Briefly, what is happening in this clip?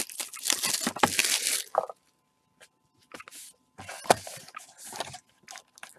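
A sealed trading-card box being torn open by gloved hands: irregular bursts of tearing and crinkling of the wrapper and cardboard, with short pauses between them, as the lid is opened and the stack of cards pulled out.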